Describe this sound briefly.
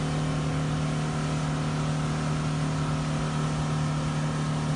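A 150 hp outboard motor running a boat at speed.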